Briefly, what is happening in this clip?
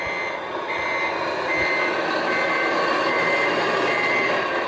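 Servonaut sound module of a 1/14-scale RC Volvo FH16 playing a truck engine with a reversing beeper: two runs of steady, evenly spaced beeps, the sign that the model is backing up. The engine sound rises and falls in pitch underneath, strongest between the two runs, with a few short sharp clicks.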